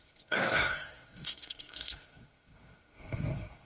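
A man coughs once, loudly, about half a second in. A couple of faint clicks follow.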